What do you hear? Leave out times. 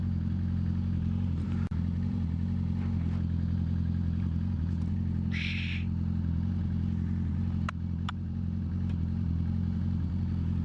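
A 2007 Yamaha R6's inline-four engine runs at a steady speed while riding.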